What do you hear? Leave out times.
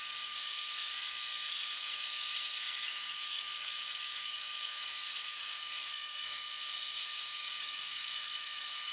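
Horizontal metal-cutting band saw running, its blade cutting through a 2.5-inch 1144 stress-proof steel round bar with a steady mechanical whir.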